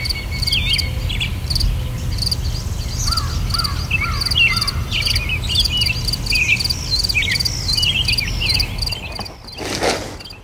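Small garden birds singing: many short rising and falling chirps over a steady, pulsing high trill, with a low rumble underneath. A brief louder noise comes near the end.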